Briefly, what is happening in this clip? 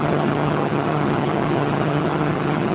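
Steady rushing background noise with no voice, holding an even level throughout.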